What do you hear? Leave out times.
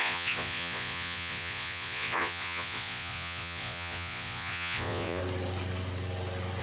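Orek tempe, strips of tempeh with chilies and shallots, sizzling as it is stir-fried in a stone-coated wok, with a metal spatula scraping and tapping against the pan.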